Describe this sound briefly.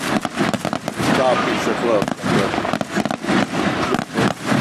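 Aerial fireworks display.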